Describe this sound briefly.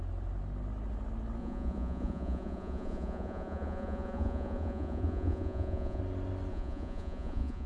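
Volkswagen Beetle's 2054cc stroker air-cooled flat-four on twin Weber IDF 44 carburettors, heard from inside the cabin as the car pulls away and accelerates through the gears. The engine pitch climbs, holds steady at a cruise.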